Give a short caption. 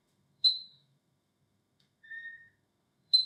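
African grey parrot whistling.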